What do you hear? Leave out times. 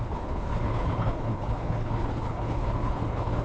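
Motorcycle engine running steadily at cruising speed with a constant hum and road noise, heard from the rider's own bike.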